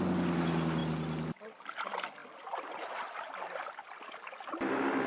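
An engine idling steadily, cut off abruptly about a second in, then a stretch of hiss with scattered clicks and knocks. About four and a half seconds in, an idling engine starts up again, there the boat's Evinrude outboard motor.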